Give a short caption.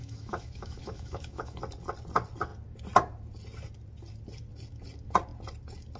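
Thick flour-and-egg dumpling batter being beaten by hand in a glass mixing bowl: a quick, uneven run of soft taps and scrapes of the utensil against the bowl.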